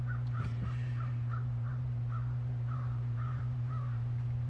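A bird calling in a quick run of short, high chirps, about three a second, over a steady low electrical hum.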